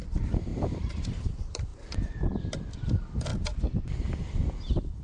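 Handling noise of a plastic timing belt cover and a pair of pliers: several sharp clicks and knocks over an uneven low rumble.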